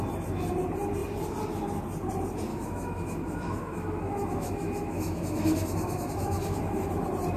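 Pencil lead scratching on paper in quick, short repeated strokes, hatching shading lines.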